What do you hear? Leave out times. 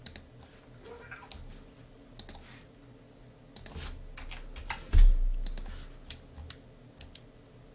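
Scattered clicks of a computer mouse and keyboard.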